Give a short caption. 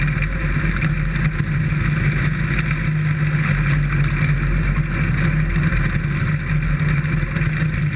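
Dirt-track race car's engine running hard at high, fairly steady revs under racing load, heard from inside the cockpit.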